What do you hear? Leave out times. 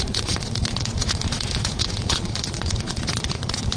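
Wood fire crackling, with a dense, irregular run of small pops and snaps over a faint hiss.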